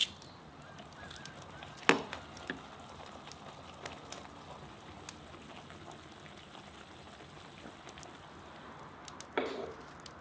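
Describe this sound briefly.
Metal garlic press crushing garlic cloves over a clay bowl: a series of short clicks and a handful of sharper knocks that ring briefly, each time the press closes or strikes the bowl.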